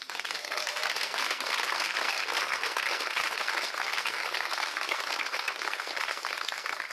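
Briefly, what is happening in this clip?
Audience applauding.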